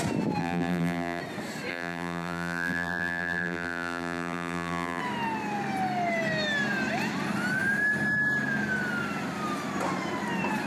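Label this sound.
siren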